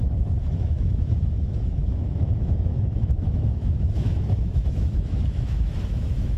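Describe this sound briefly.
Wind buffeting the microphone aboard a moving ferry: a steady low rumble with no breaks.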